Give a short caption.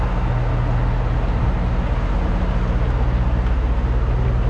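Semi-truck diesel engine heard from inside the cab, running at low speed with a steady low drone as the rig turns slowly through a loading yard.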